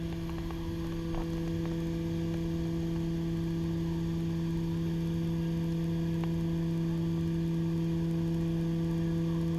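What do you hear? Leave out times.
Steady, loud drone of the Short SC.7 Skyvan's twin turboprop engines and propellers heard inside the cabin in flight, a constant low hum with a few steady tones.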